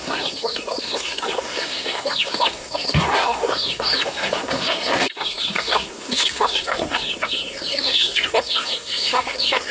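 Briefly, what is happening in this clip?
Chickens clucking.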